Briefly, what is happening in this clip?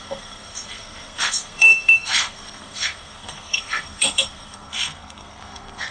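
Utensils clinking against glass mason jars as cooked diced fruit is spooned in: a series of sharp taps, several with a short glassy ring.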